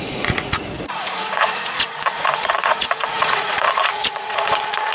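Blue painter's tape being pulled off the roll, torn and pressed down by hand: a busy run of irregular crackles and rips.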